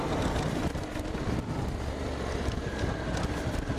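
Heavy wind buffeting the microphone, loud and steady, over a motorcycle engine running underneath while riding on a dirt track.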